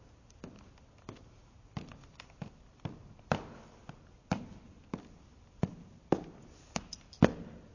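Footsteps of hard-soled dress shoes on a stage floor, a series of sharp heel strikes about every half to two-thirds of a second, getting louder toward the end.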